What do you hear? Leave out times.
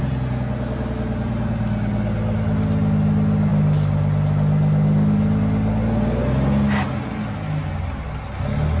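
Cummins L10 inline-six turbo diesel in a 1987 Ford L9000, heard through 6-inch straight-piped stacks as the truck accelerates through the gears. The exhaust note climbs in pitch, drops away briefly at each shift and climbs again.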